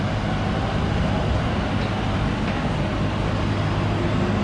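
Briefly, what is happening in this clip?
A steady low hum over a constant rushing background noise.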